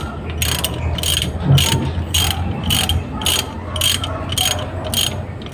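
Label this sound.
ratchet wrench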